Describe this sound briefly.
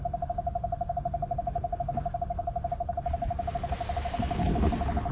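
A steady, rapidly pulsing mid-pitched tone that holds one pitch throughout.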